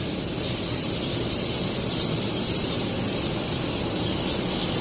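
Steady high-pitched drone of insects, even throughout, over a low background noise.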